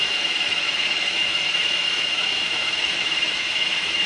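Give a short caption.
Small milling machine's wheel-cutting spindle running steadily at speed, with a constant high whine.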